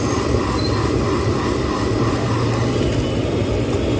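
Steady rushing of a street-stall gas burner on a high flame under a steel frying pan, with the omelette mixture frying in the pan.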